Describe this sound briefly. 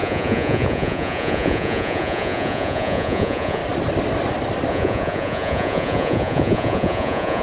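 Sea waves breaking and washing up on a sandy beach, a steady surf wash with wind on the microphone.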